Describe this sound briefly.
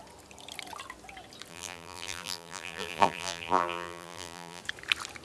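Raw pig intestines squeezed and rinsed by hand in a metal bowl of water: wet squelches, drips and small splashes.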